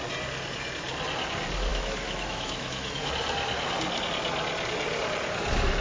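Large-scale model diesel locomotive running past close by on its track, pulling a coach, over a steady hall din; two low thumps, about one and a half seconds in and about five and a half seconds in.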